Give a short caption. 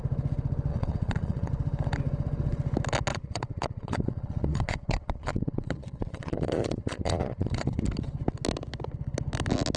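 Kymco Racing S scooter engine idling, with a stretch of sharp knocks and clatter close to the microphone.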